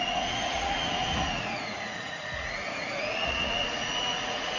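Electric hand mixer running, its twin beaters turning in thick cookie dough in a stainless steel bowl. The motor whine is steady, dips in pitch about two seconds in and rises back a second later.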